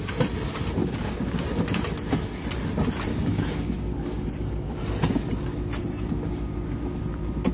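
Scattered clicks and knocks from a plastic toy ride-on Jeep being handled, over a steady low hum.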